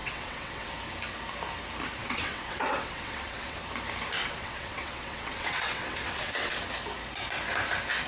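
Knife and fork clinking and scraping on a plate while cutting a pizza: a scatter of short clicks and scrapes, one sharp one about two and a half seconds in and a busier run over the last few seconds.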